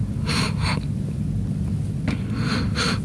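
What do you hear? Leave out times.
Low-floor wagons of a Rollende Landstraße freight train, carrying lorries, rolling past at a distance: a faint steady low rumble.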